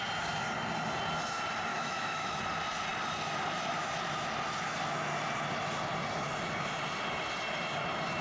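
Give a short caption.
Twin Williams FJ44 turbofans of a Cessna Citation CJ4 business jet at taxi power: a steady rushing jet noise with a high, multi-tone whine.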